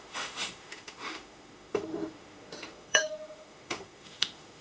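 A metal pipe being fitted down over a motorcycle fork tube as a makeshift seal driver, clinking and knocking against the fork tube and the old oil seal half a dozen times. One knock about three seconds in rings briefly.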